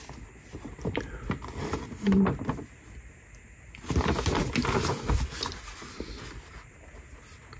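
Glossy paper insert rustling and crinkling as it is handled and unfolded, with a few sharp clicks and the longest rustle about three and a half to five and a half seconds in. A brief low hum of a voice about two seconds in.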